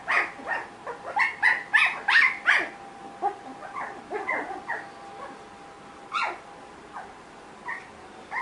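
Three-week-old Australian Labradoodle puppies yipping in a quick run of short, high calls, about three a second, for the first three seconds, then fainter, scattered yips and whimpers.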